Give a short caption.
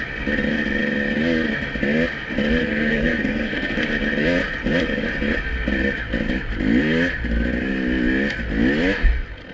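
2018 KTM EXC 300 TPI's single-cylinder two-stroke engine revving up and down over and over as the dirt bike is ridden, with a couple of sharp knocks along the way.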